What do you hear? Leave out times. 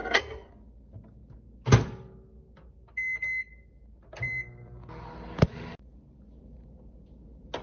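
Countertop microwave oven in use.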